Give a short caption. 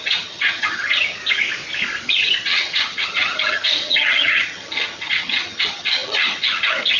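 Small caged finches chirping.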